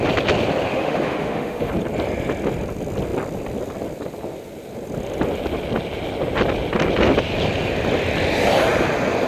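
Wind buffeting the microphone of a camera riding on a moving bicycle, over the rumble of tyres on a wet road, with a few short clicks and rattles from the bike, one near the start and a cluster about six and a half seconds in.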